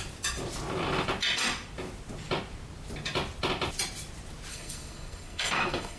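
Palette knife scraping and tapping on a palette as oil paint is mixed, in a series of short strokes. The loudest strokes come about a second in and again near the end.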